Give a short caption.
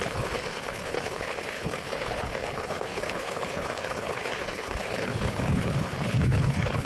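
Steady rain falling, an even hiss with no breaks.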